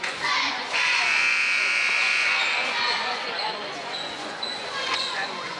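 Gym scoreboard buzzer sounding one steady, flat-pitched blast of about two seconds, marking the end of a timeout.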